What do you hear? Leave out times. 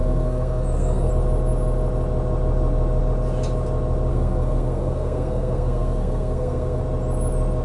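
Interior sound of a 2009 New Flyer D40LFR diesel transit bus on the move, its engine and drivetrain running steadily with a held whine. The pitch drops early on.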